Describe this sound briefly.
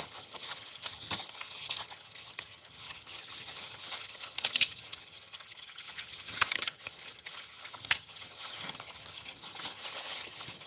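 Plastic bubble wrap crinkling and rustling as hands unwrap a small package, with sharp crackles throughout.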